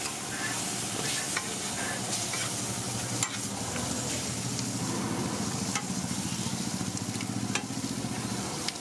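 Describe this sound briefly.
Fish and masala frying on a hot flat tawa griddle, sizzling throughout, with a metal spatula clacking and scraping against the griddle.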